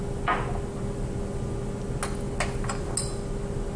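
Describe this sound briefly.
Scattered light clicks and taps of small glassware being handled as borax powder is scooped from its box with a glass beaker, about eight in all.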